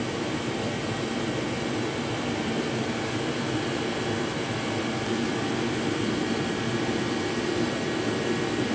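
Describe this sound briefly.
A steady, loud mechanical rushing drone with a few faint steady hums in it. It holds level throughout with no distinct events.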